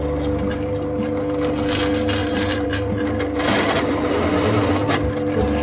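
Drill press running with a countersink bit cutting into annealed spring steel, a steady machine hum. About three and a half seconds in the cutting turns louder and rougher for a second or two as the countersink bites into the metal and throws chips.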